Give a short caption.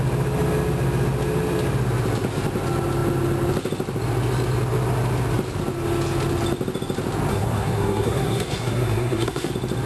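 Detroit Diesel Series 50 inline four-cylinder diesel of a 1996 Nova Bus Classic transit bus running under way, heard from inside the passenger cabin. The engine note rises and drops several times as the bus pulls and eases off, with a few short knocks and rattles from the body.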